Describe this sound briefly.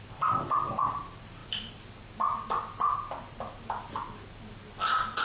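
African grey parrot calling: a string of short pitched calls and clicks in bursts, with brief pauses between them.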